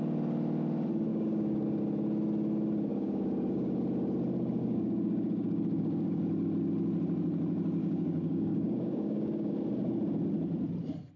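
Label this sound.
car engine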